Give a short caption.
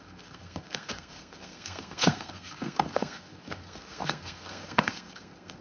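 A cardboard shipping box being opened and handled by hand: irregular rustles, scrapes and light knocks as the flaps are pulled back and the phone's boxed retail package is slid out.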